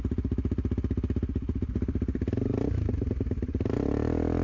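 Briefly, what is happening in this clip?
Dirt bike engines idling with a rapid, steady chugging.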